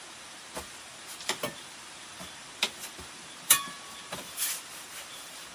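A series of sharp knocks and clinks of hard objects, about seven in all. The loudest, a little past the middle, rings briefly.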